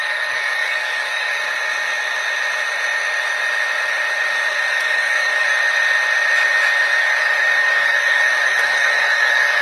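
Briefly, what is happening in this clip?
Tsunami sound decoders in HO-scale Athearn SD60 and SD40-2 model locomotives playing EMD diesel engine sound through their small onboard speakers: a steady running drone with a high whine over it, thin and with almost no bass. It slowly grows louder as the models approach.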